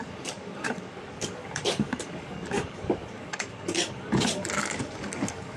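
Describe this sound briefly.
Irregular clicks and knocks from a hand-held roller batch-printing machine, its metal frame and rubber roller being handled and turned over, with a brief rustle of packaging.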